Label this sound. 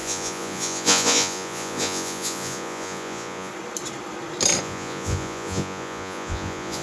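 cooking utensil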